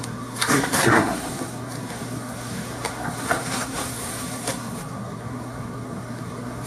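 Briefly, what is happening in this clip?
Metal clicks, knocks and rattles of a rifle being handled with a cleaning rod, scattered and irregular.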